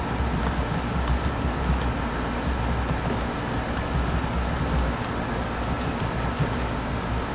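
Computer keyboard being typed on, fairly quiet: irregular keystroke clicks in short runs while a line of code is entered, over a steady low hum.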